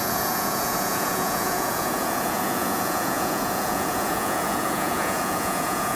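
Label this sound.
model jet turbine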